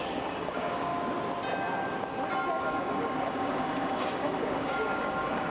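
A large outdoor karakuri clock's chime playing a slow tune of bell-like notes, a new note about every second, each ringing on into the next, over city street noise. The clock's mechanical figures are out of order, so only the chime sounds.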